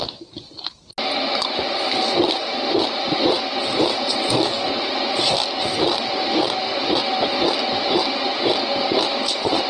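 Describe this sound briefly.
Close-miked crunching as frozen passionfruit and ice are bitten and chewed, in irregular crackling bites.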